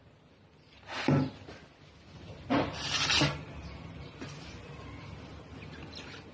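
Neem leaves and vegetables being tossed by hand in a stainless steel bowl: a sharp knock about a second in, then a brief rustling toss around two and a half seconds in.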